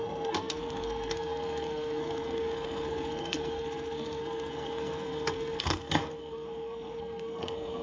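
Juki LBH-761 industrial buttonhole machine sewing a buttonhole: a steady motor hum under rapid stitching with scattered sharp clicks, then two loud clunks about five and a half seconds in.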